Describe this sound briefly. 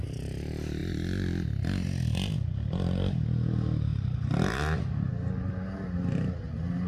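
Small off-road engines running.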